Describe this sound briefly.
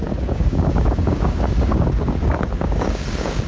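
Wind buffeting the microphone on the open deck of a moving ferry, over the wash of water along the hull.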